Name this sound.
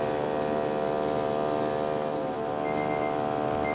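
air compressor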